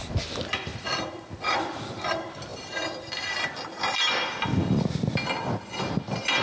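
Steel lead screw of a circa-1890 New Haven metal planer being slid by hand through the bore in the end of the cross-rail saddle: irregular metal-on-metal scraping and clinking, with a sharper knock about four seconds in.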